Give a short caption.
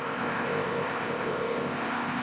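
Diesel engine of a Caterpillar 340F long-front demolition excavator running with a steady hum while it breaks up a concrete building, over a constant rushing hiss from the water spray and falling rubble.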